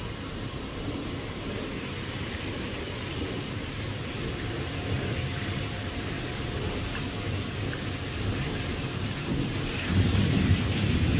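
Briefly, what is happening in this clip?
Coolant washdown: a hand nozzle fed by the Freddy EcoVac coolant recycling vacuum's discharge pump sprays coolant over machine surfaces, a steady rushing hiss of liquid.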